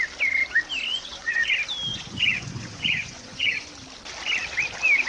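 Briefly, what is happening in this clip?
Small birds chirping and singing, many short rising and falling calls one after another.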